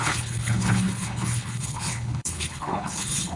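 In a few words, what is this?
spoon stirring pot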